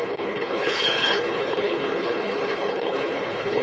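Twin-engine turboprop airliner taxiing, its engines and propellers giving a steady drone with several low hum tones. About a second in, a brief high call that rises and falls passes over it.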